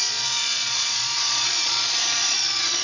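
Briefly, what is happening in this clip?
Table saw cutting a 15-degree bevel along the edge of a padauk panel: a steady motor hum under the high hiss of the blade in the wood.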